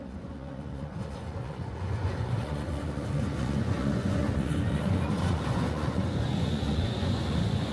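Low-floor electric trams passing close by on street track: a steady rumble of wheels on the rails that grows louder from about one and a half seconds in, with a thin high whine joining near the end.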